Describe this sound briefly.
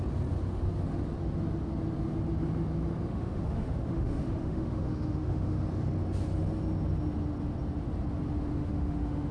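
Orion VII NG hybrid-electric bus standing at idle: the steady low hum of its Cummins ISB diesel.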